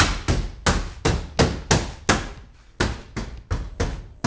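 A quick series of about fifteen hand blows on a van's rear door trim panel, knocking its push-in retaining clips home into the door: sharp thumps roughly three a second, with a short pause about halfway.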